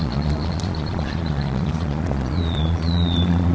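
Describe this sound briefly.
Small birds chirping: two short rapid trills and a few quick downward-sliding notes, over a steady low outdoor rumble.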